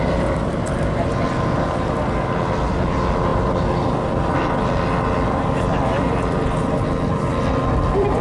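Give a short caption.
Three Zenoah 38 two-stroke petrol engines on a giant radio-controlled model aircraft in flight, droning steadily as several overlapping tones.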